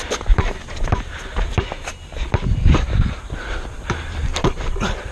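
A basketball is dribbled on an outdoor asphalt court. The bounces come as sharp thuds about every half second to three-quarters of a second, mixed with sneaker steps. A louder knock comes near the end, around the shot at the hoop.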